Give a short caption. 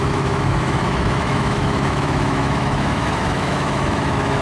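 V8 diesel engine of a modified John Deere pulling tractor running hard at steady high revs under full load, dragging a weight-transfer sled.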